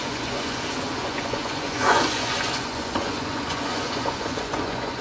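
Thick peanut sauce simmering in a wok while stirred with a wooden spoon: a steady bubbling hiss with small pops and spatters, and one louder splutter about two seconds in.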